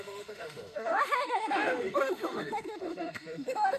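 Several people talking and calling out over one another, getting louder and busier about a second in. Behind them runs a steady high chirring of crickets.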